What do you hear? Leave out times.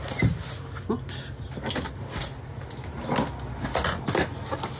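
A cardboard shipping box being opened by hand.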